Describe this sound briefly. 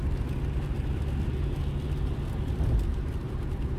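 Steady engine and road noise inside a moving car, a low rumble with tyre hiss from the wet road.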